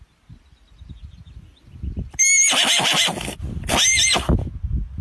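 A foal whinnying twice: two high, wavering calls about half a second apart, beginning a little before halfway through, over low rumbling noise.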